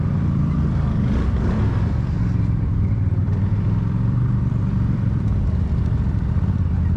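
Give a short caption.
Can-Am quad (ATV) engine running continuously as the rider works the throttle, the revs rising and falling.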